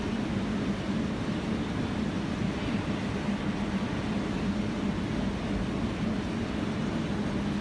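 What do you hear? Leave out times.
Electric arc furnace running on UHP 400 mm graphite electrodes: a loud, steady roar of the arcs with a strong low hum.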